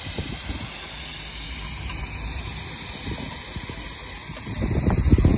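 Steam traction engine hissing steadily as steam escapes. About four and a half seconds in, low, irregular rumbling thumps come in and grow loud.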